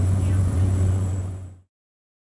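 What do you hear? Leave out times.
Light aircraft's piston engine and propeller droning steadily at takeoff and climb power, heard loud from inside the cabin.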